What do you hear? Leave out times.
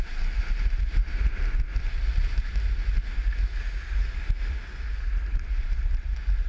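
Wind buffeting a head-mounted camera's microphone outdoors: a steady low rumble with a fainter hiss above it.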